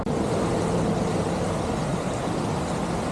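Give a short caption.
Steady wind rumbling and buffeting on the microphone, with the hiss of rain.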